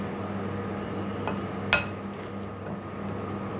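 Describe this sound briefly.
Metal spoon clinking against a glass mixing bowl while stirring crumbly rice-flour dough.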